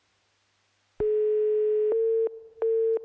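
Telephone line tone played over the studio sound: one steady tone for about a second, then short, even beeps less than a second apart, a busy signal showing the call is not getting through.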